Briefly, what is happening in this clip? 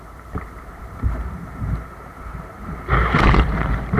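Seawater rushing and splashing around a sea kayak paddled through breaking surf, with paddle strokes in the water.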